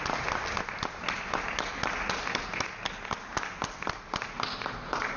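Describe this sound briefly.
Concert audience applauding steadily.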